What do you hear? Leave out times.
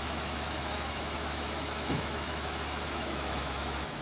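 Demag AC 615 mobile crane's diesel engine running steadily while its boom is lowered.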